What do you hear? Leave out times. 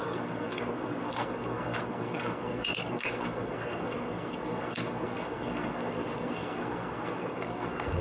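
A person chewing and biting raw vegetables close to the microphone, with scattered short wet mouth clicks and crunches over a steady low hum.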